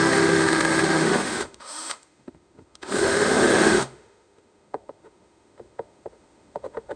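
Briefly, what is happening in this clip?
Power drill with a twist bit drilling out the rivets that hold the back cover onto a glove box door.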